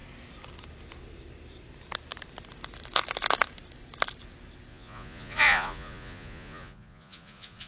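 A black domestic cat being petted: a cluster of scuffs and clicks around three seconds in, then one short call falling in pitch about five seconds in.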